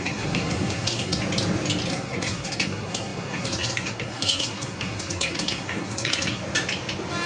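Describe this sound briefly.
Hot oil in a steel kadhai sizzling.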